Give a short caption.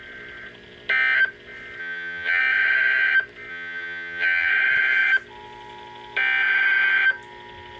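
NOAA Weather Radio alert tones through SAME weather alert radios.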